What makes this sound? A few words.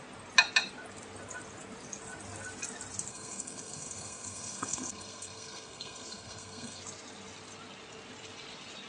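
sizzling butter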